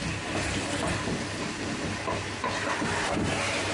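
Wooden spoon stirring a thick spinach sauce in a stainless-steel pot, with a few short scrapes and knocks against the pot, over the steady sizzle of the sauce cooking.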